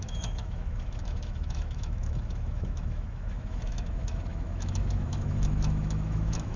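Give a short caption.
Engine and road noise heard from inside the cabin of a small vehicle being driven, a steady low rumble with frequent light knocks and rattles.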